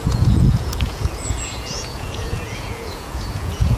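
Outdoor ambience with small songbirds chirping: short high calls repeating, and a quick sweeping call a little past the middle. A low rumble comes up about half a second in and again near the end.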